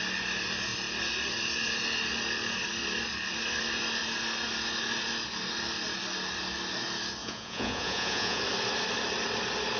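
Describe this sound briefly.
Wood CNC turning lathe working a spinning wooden blank: its motors run with a steady whine over the noise of the wood being cut and sanded.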